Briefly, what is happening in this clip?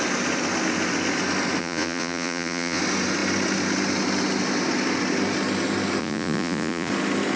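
Kubota B1600 compact tractor's diesel engine running at a steady speed while mowing grass, heard from the driver's seat.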